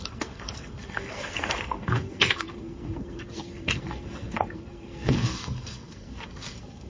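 Water splashing and dripping as a mesh trap net is lifted and handled over the side of a wooden boat, with a few short knocks. A faint steady hum runs through the middle.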